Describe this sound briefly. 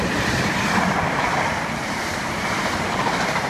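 Greater Anglia locomotive-hauled intercity train, a Class 90 with Mark 3 coaches, running through the platform at speed without stopping.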